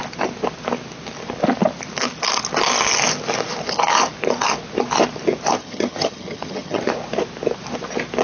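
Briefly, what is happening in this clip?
Deep-fried Japanese curry bread being bitten and chewed: the crisp breaded crust crunches with many small crackles throughout.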